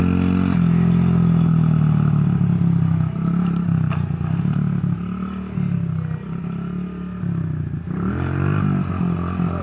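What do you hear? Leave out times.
Pit bike engine revving up and down over and over as the rider throttles up into wheelies, its pitch rising and falling with each blip of the throttle.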